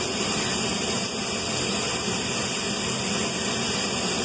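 Aluminium stovetop pressure cooker venting steam through its weight valve: a steady loud hiss, the whistle that marks it has come up to pressure.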